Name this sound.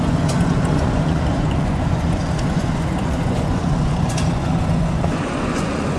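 engine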